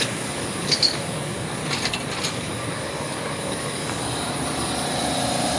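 Steady mechanical hum of outdoor refrigeration condensing units running, with a few light knocks about one and two seconds in.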